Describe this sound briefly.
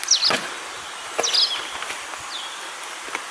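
Dry dead sticks and branches knocking together as they are laid around the rim of the sunken tub: a dozen or so irregular, sharp wooden knocks, with some rustling in between.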